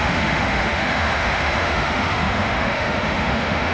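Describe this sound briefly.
Boeing 767-300ER's twin turbofan engines spooling up for takeoff.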